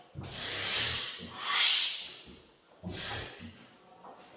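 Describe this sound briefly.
A 15 hp Fairbanks Morse Model N horizontal single-cylinder engine being rolled over by hand on its flywheels. There are four breathy whooshes as it turns.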